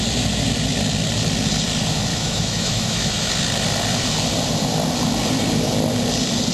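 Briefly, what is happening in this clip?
Aircraft engines running loud and steady as a plane moves on the runway.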